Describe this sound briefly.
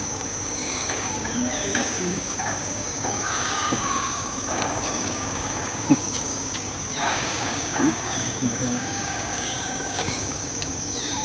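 Steady high-pitched drone of insects, crickets or cicadas. Over it come scattered short chirps and a few brief falling calls.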